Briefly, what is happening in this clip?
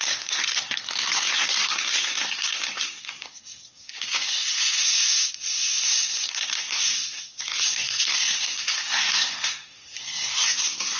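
Hand kneading and squeezing raw minced meat with onion and spices in a stainless steel bowl, working in the salt for a hawawshi filling. It goes in bursts with a few short pauses.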